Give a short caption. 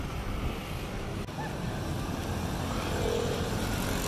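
Street traffic at a busy intersection: a steady mix of scooters and cars passing close by.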